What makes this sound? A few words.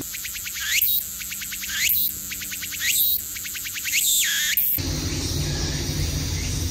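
animal call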